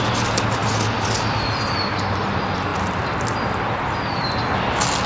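Outdoor ambience: a steady low hum and hiss with a few short, high, falling bird chirps.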